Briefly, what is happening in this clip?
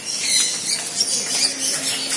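Outdoor street ambience with birds chirping and a low steady hum.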